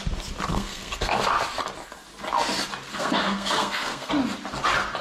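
Dog whimpering and whining in short bursts, an excited greeting while being held and hugged.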